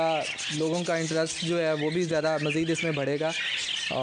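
A man talking over the constant high chattering and chirping of many small caged parrots.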